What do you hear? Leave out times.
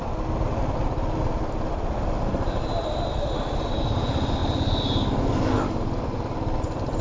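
Motorcycle being ridden on the road: steady engine and road noise under a heavy wind rush.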